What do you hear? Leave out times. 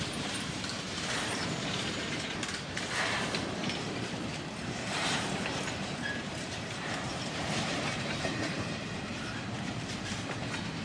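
CSX double-stack intermodal freight train's well cars rolling past: a steady rumble of steel wheels on rail with clickety-clack over the joints and a few sharper clanks.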